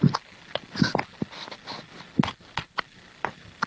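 Irregular soft clicks and taps close to the microphone, about a dozen in four seconds with quiet gaps between.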